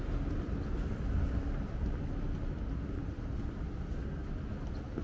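Outdoor city ambience: a steady low rumble with a faint, even hum over it.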